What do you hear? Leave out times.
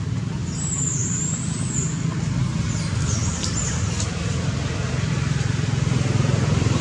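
A steady low motor drone runs throughout.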